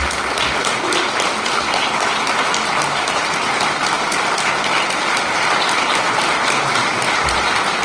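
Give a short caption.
An audience applauding.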